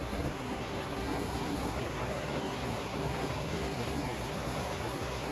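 Steady rush of water from twin waterfalls and the rocky creek below them, a constant even roar.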